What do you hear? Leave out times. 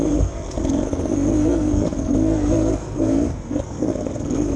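Beta Xtrainer 300's two-stroke single-cylinder engine revving up and down as the bike climbs a rocky trail, the throttle opened and closed in short bursts, with knocks and clatter from the bike working over the rocks.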